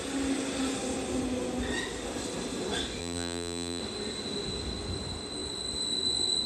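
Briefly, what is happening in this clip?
Electric commuter train pulling in along a station platform and braking.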